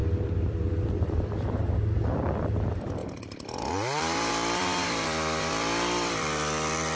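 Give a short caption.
A snowmobile engine running at a steady speed over the snow.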